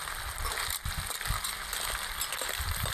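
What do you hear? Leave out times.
Rice-field snails and green onion sizzling in a pan over a charcoal stove: a steady hiss with frequent sharp crackles and clicks, and a metal ladle stirring through the shells.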